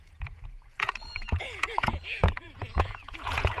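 Seawater splashing and sloshing against a camera held at the surface, with irregular knocks and rumbles as the water hits it.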